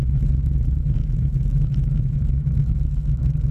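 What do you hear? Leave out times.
Wind and tyre noise on a bike-mounted camera during a fast road-bike descent on wet pavement: a loud, steady low rumble.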